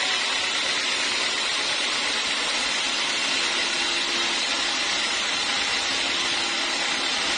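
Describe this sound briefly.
Large log band saw running steadily and cutting lengthwise through a teak slab: a dense, even machine noise with a faint high whine.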